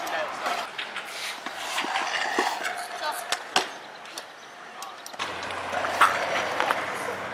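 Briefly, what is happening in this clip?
Stunt scooter wheels rolling over a concrete skatepark, with repeated sharp clacks of the scooter's deck and wheels hitting the concrete on landings.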